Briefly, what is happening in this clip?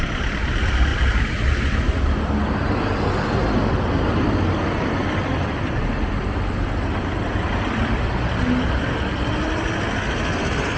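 Road and wind noise of a car driving, a steady rush with a low rumble.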